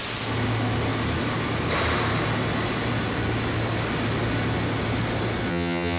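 Overhead shop crane carrying a steel plate hung from plate clamps, heard in loud steady industrial noise with a constant low hum underneath. A brief hiss sounds right at the start.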